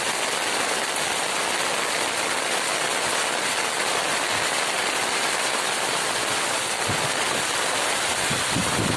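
Heavy downpour: a steady, loud hiss of rain falling on trees and ground. A louder, deeper rush comes in near the end.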